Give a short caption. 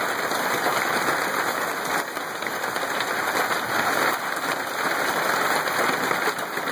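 Rain falling steadily, a dense, even hiss with no let-up.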